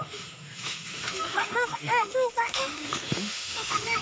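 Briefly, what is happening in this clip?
Indistinct voices of several people talking and calling out, with a few sharp knocks and scuffs among them.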